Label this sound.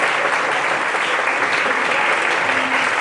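audience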